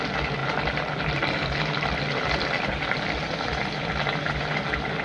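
Chicken stew boiling in a pot: a steady crackling bubbling over a low hum.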